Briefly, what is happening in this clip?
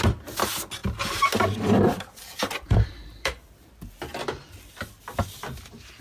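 A sheet of patterned paper being rubbed and slid across a cutting mat.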